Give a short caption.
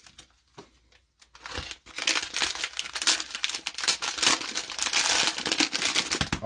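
Trading cards and thin plastic sleeves being handled, with soft scattered rustles and clicks.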